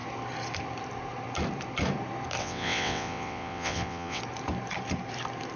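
A wire potato masher being pushed through boiled potatoes softened with butter and milk in a mixing bowl. It makes irregular wet, squelching strokes with short sharp knocks, about one or two a second.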